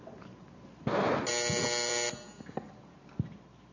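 An electric buzzer in the assembly chamber sounds once, a harsh, even buzz lasting just under a second after a short hiss, then cuts off abruptly. It signals the start of a minute of silence. A couple of faint knocks follow.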